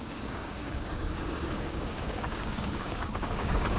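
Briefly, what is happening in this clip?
Wind rushing over a GoPro Hero 7's microphone mixed with a mountain bike's tyres rolling over loose, dry dirt, with small rattles and clicks from the bike.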